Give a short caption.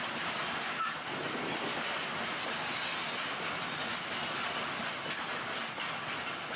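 Freight train of open wagons running through behind an electric locomotive: a steady rumble of wheels on rail with a rapid clickety-clack over the rail joints.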